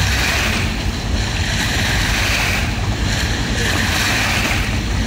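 Small waves lapping on a rocky lakeshore: a faint, soft wash that swells and falls every second or two, over a low rumble.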